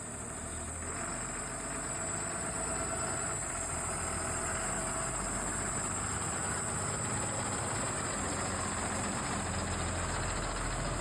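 Blue Bird school bus engine idling steadily, growing slowly louder.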